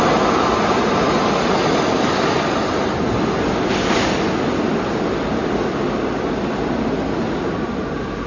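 New York City Subway B train of R68-series cars pulling out of the station and running off into the tunnel, a steady rumble of wheels on rail that slowly fades.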